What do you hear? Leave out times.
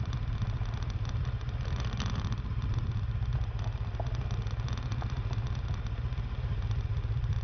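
Motorcycle engine running steadily at a constant, low engine speed while riding, with gravel crackling and clattering under the tyres.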